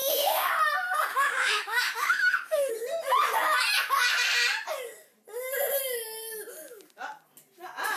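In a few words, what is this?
child laughing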